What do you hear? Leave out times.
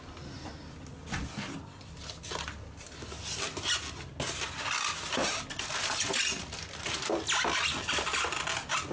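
Unboxing handling noise.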